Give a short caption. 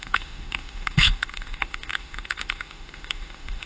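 Mountain bike riding down a rough dirt trail: a steady rolling hiss with frequent sharp clicks and knocks as the bike rattles over bumps.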